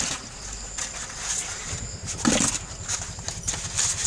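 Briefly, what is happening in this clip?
Wood fire burning under a cooking pot.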